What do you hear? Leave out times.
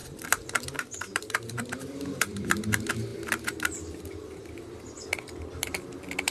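Utility knife blade scraping and nicking the edges of small holes in a thin plastic cup, trimming them neat: a rapid, irregular run of small clicks and scrapes.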